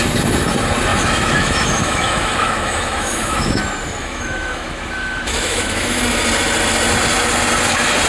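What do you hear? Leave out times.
Heavy diesel engine of a Hitachi Zaxis 650 LC excavator running steadily as it digs gravel.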